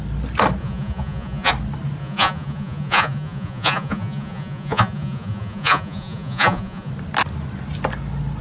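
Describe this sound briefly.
Hands squishing and pressing slime.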